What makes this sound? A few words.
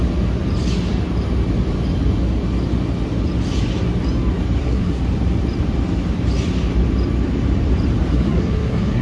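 kitten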